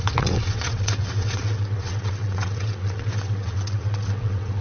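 Plastic bubble wrap crinkling and crackling in quick irregular bursts as it is pulled off a smartphone by hand, stopping near the end, over a steady low hum.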